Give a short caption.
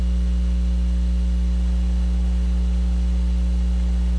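Steady low electrical hum, unchanging throughout; no keypad beeps are heard.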